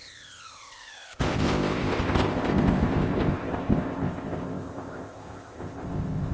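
A sweep of several falling tones, then about a second and a half in a sudden loud clap of thunder that rumbles on into a steady rain-like hiss.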